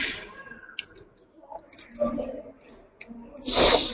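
Sporadic clicking on a laptop keyboard close to the microphone, with a short loud hissing rush near the end.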